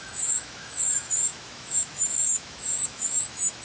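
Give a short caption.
Northern cardinal nestlings begging for food.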